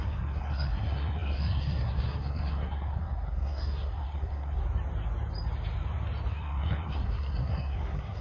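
Birds chirping briefly now and then over a steady low rumble and a faint rustle of hemp leaves brushing past.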